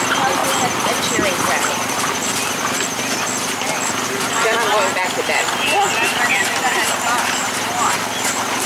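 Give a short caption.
Hoofbeats of a horse trotting on the soft sand footing of a dressage arena.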